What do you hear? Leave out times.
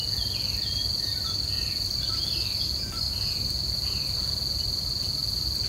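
A steady high-pitched insect drone with a faint pulse, like crickets.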